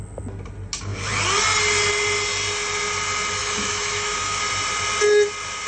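A Dremel rotary tool on a flex shaft switches on about half a second in; its whine rises as the motor spins up, then runs steadily as the bit grinds across a plastic tail light lens. Near the end come a couple of short, louder lower-pitched hums.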